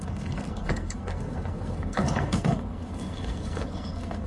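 A short clatter of several knocks and clicks a little over two seconds in, over a low steady hum, with a few lighter clicks scattered around it.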